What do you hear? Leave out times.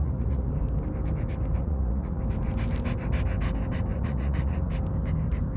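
A corgi panting, heard very close up through a GoPro on its collar.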